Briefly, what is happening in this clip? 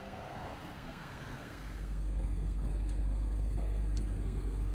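A car passing on a quiet street.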